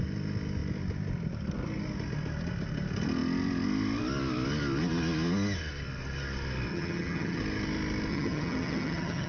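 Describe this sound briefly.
Dirt bike engine under way, heard close up from the bike itself.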